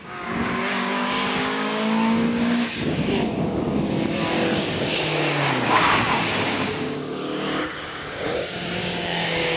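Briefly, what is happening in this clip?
1961 Volvo 122S rally car's four-cylinder engine revving hard as it drives past at speed. The pitch climbs through each gear and drops at every shift, several times over.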